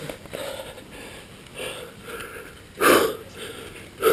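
A climber's hard breathing under strain, with two loud, sharp exhalations about a second apart in the second half, from the effort of pulling hard moves on small holds.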